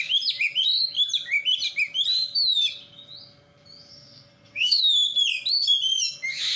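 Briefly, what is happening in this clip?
Oriental magpie-robin (kacer) singing.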